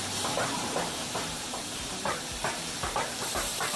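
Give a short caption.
Bottling-line machinery running: a steady hiss.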